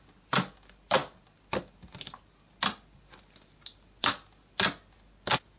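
Glossy chocolate-brown slime being poked and squeezed by fingers, giving about eight sharp, wet pops at uneven intervals, with a few small crackles in between.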